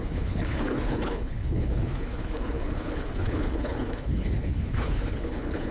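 Specialized Stumpjumper Evo mountain bike descending a dirt jump trail at speed: wind rushing over the camera microphone, knobby tyres rolling on packed dirt, and small knocks and rattles from the bike over bumps.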